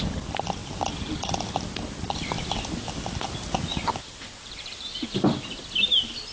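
Wood embers crackling with sharp, irregular pops under loam casting moulds being fired. About four seconds in the crackling drops away and small birds chirp.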